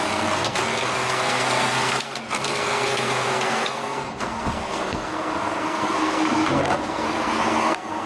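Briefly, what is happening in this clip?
Shima Seiki SES234CS 5-gauge computerized flat knitting machine running, its carriage traversing the needle beds with a steady mechanical whir and clatter.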